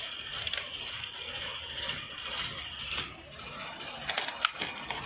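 A cardboard box and its moulded plastic insert tray being handled and pulled apart while unboxing: irregular rustling and scraping, with a sharp click near the end.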